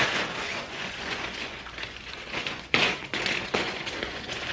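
Plastic mailer bag crinkling and rustling as it is pulled and stretched in an attempt to tear it open, with a sharper crackle about three seconds in.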